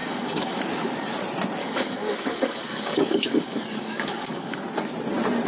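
Road and engine noise inside a moving car's cabin: a steady hum with a few faint clicks, and a short louder patch about three seconds in.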